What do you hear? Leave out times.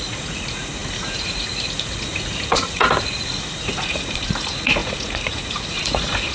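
Chopsticks clicking and tapping against ceramic bowls and a plate during a meal.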